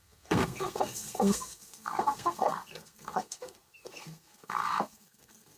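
Broody hen clucking in a run of short calls, after a single knock about half a second in.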